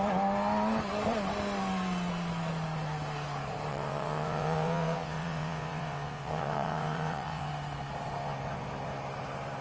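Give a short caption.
Yamaha R6 inline-four sport bike engine heard from the rider's position. It gives a few quick throttle blips.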